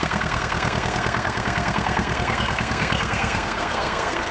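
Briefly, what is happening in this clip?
Tractor engine chugging steadily at a fast even beat.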